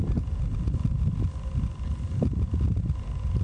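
Wind buffeting the camera microphone: an uneven low rumble that rises and falls.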